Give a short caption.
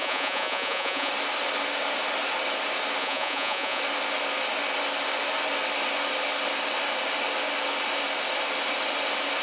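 Steady blower-like hiss with a faint hum, from a TIG welding station while stainless steel is welded to a 1/2-inch turbo flange: the welder's running fans, the respirator blower and the arc. The sound holds at an even level, with a few faint steady tones.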